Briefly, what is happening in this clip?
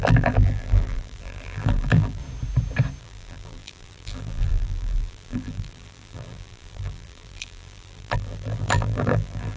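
Sharp metallic clicks and knocks from hands working a small metal lathe's four-jaw chuck and the part held in it, with the lathe stopped. The knocks come in clusters.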